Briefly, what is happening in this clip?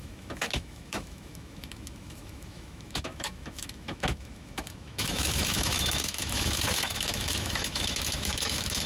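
Inside a moving car.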